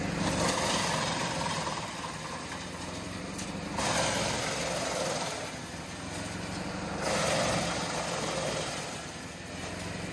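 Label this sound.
wood chipper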